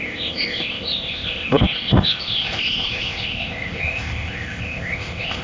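Small birds twittering and chirping continuously over a low steady outdoor rumble, with two short dull knocks close together about two seconds in.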